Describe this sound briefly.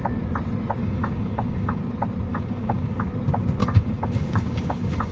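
Burning wreck of an overturned coal truck.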